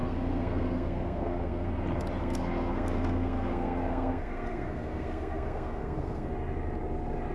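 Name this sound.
engine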